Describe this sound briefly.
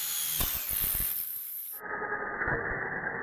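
A small electric power tool running: its motor whine rises in pitch as it speeds up, over a hissing cutting noise.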